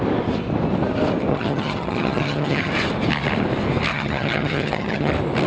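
Electric RC helicopters flying, their rotors whirring under heavy wind noise on the microphone.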